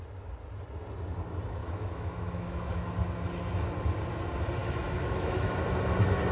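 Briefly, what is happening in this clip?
An electric locomotive hauling a passenger train approaches and passes close by. Its rumble grows steadily louder.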